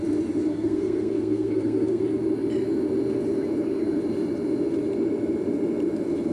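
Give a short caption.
Steady rushing hum of a Boeing 737-800 as heard inside its cabin, with a faint high whine over it, as the jet moves away from the gate.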